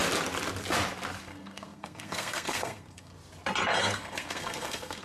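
Kitchen handling sounds: a metal knife clattering onto a wooden chopping board, with a couple of sharp knocks, and a plastic bag of mixed mushrooms rustling and crinkling for about a second near the end.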